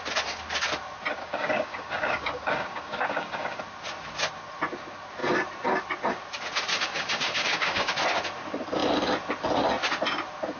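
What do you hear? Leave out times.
Sped-up (4x) sounds of hand work on a wooden bench: a quick, irregular run of small knocks, taps and rubs of wood and pencil as the assembled bench is marked and handled.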